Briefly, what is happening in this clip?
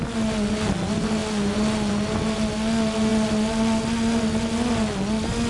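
3DR Iris+ quadcopter's electric motors and propellers giving a steady hum, heard close from its onboard camera as it hovers. The pitch wavers as the motors adjust and dips briefly a few times, with wind rushing over the microphone.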